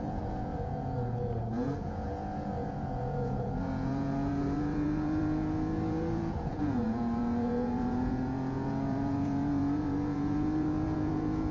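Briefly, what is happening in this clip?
BMW E36 323i's 2.5-litre straight-six race engine pulling hard.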